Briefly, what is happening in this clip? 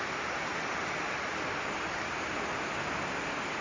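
A river in full flood, its fast water rushing as a steady, even noise without a break.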